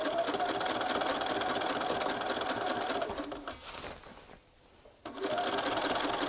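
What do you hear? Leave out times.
Bernina sewing machine running steadily at a fast stitching speed, edge stitching through layers of shirt fabric with an edge-stitching foot.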